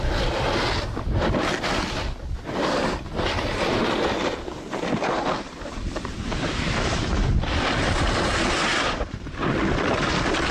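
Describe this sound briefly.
Wind buffeting a handheld GoPro Max 360 action camera's microphones during a snowboard descent, mixed with the hiss and scrape of the board sliding over packed snow.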